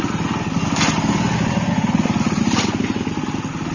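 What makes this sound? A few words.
engine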